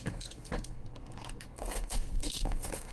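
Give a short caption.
Clear plastic shrink wrap being torn and crinkled off a 2018 Topps Tier One baseball card box.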